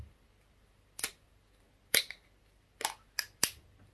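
Black plastic screw cap on a small hot sauce bottle being twisted open by hand, giving five sharp clicks as the seal cracks and the cap turns, the last three in quick succession.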